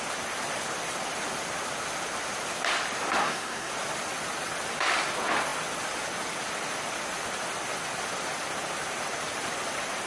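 Steady outdoor background hiss with a faint thin high tone, broken twice by sharp knocks, about two and a half and four and a half seconds in. Each is a loud strike followed by a softer one about half a second later.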